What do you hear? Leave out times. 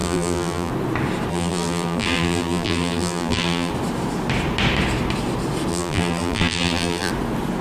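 Chalk writing on a chalkboard: soft scratching strokes and sharp taps at irregular intervals as the letters are formed.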